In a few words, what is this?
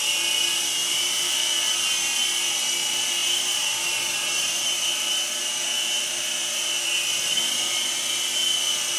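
RC helicopter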